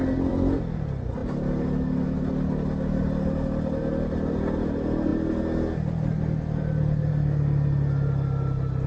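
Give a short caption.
Stock exhaust of a Honda CB125R's single-cylinder four-stroke engine, recorded from the rider's chest. The engine winds down as the bike slows.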